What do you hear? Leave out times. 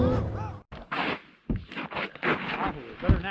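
A snowmobile engine running steadily with wind noise.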